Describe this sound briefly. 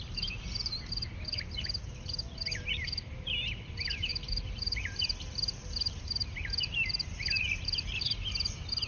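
Insects chirping in a fast, steady pulse, with many short bird calls over them and a low rumble underneath.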